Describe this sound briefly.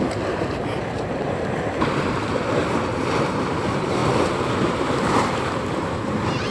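Small sea waves lapping and washing onto the shore in a steady, even wash.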